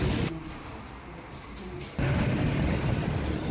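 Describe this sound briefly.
Road and engine noise inside a moving van's cabin, cut into short clips.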